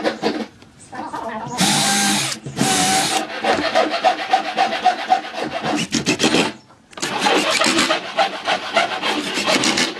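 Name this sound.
woodworking tool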